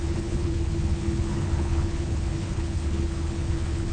inside church ... outside thunderstorm ... open lavalier mics clipped to a sandwich box ... background noise ... traffic ... etc ...
27 May 2017, 16:30